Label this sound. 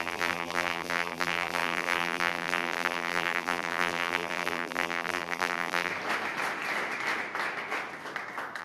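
applause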